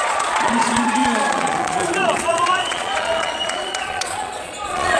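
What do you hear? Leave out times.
Basketball game in a school gymnasium: the ball bouncing on the hardwood court and sneakers squeaking, over steady crowd chatter that echoes in the hall.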